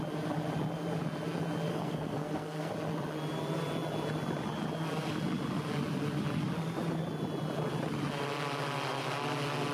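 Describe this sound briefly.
Align M480L multicopter's electric motors and propellers buzzing steadily in flight.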